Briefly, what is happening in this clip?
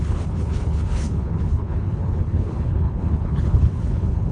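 Steady low rumble of a car's engine and tyres heard from inside the cabin while driving along a road.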